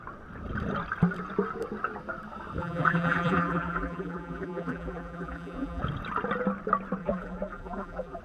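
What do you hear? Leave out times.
Scuba diver's breathing heard underwater: exhaled bubbles gurgling and rushing from the regulator.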